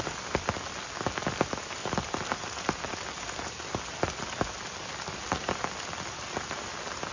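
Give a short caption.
Heavy rain falling steadily, with many large drops striking close by as sharp ticks.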